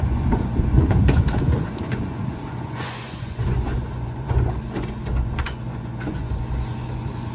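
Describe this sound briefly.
Rear-loader garbage truck engine idling while carts and debris bang and clatter into the hopper in many sharp knocks.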